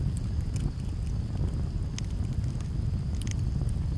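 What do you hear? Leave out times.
Campfire crackling, with scattered sharp pops of burning wood over a steady low rumble.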